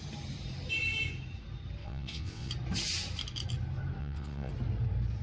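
Small metal parts of a diesel injection pump being handled and set in place: light clinks and taps, a short metallic ring about a second in and a brief rasp about three seconds in, over a steady low hum.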